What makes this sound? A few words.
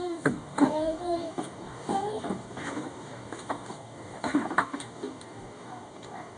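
footsteps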